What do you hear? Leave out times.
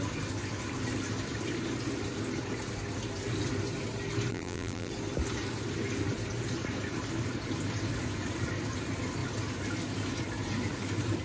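Steady running and trickling of water circulating inside vertical aeroponic tower gardens.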